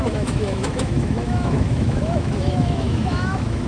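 An automatic motor scooter's engine running low and steady as it rides slowly toward the microphone, under people's voices talking and calling out.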